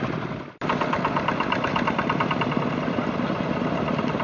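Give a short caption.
Single-cylinder diesel engine of a two-wheel walking tractor running under load as it hauls a trailer of rice sacks through mud: a fast, even chugging.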